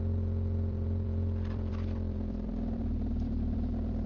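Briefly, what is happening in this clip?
Spec Miata race car's four-cylinder engine running steadily at low revs as the car rolls slowly, heard from inside the cabin.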